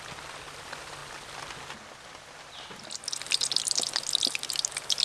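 Kachuris deep-frying in a kadai of hot oil, sizzling. The sizzle is quieter at first, then about three seconds in it becomes a loud, dense crackle of bubbling oil.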